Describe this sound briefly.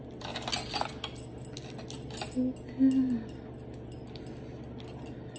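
Crab leg shells cracking and snapping as gloved hands break them apart.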